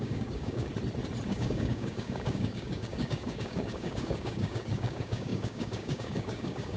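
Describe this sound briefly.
Express passenger train running on the line, a steady rumble with the clatter of wheels on the rails.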